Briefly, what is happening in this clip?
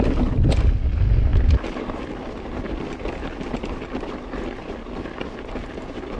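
Mountain bike riding noise on a camera mounted on the rider: wind buffeting the microphone while the tyres and bike clatter over rock, with many sharp knocks.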